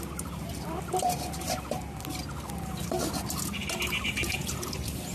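Scattered soft taps and knocks of live fish being handled in a wet aluminium bowl and tipped into a clay pot, with a few faint short chirps in the background.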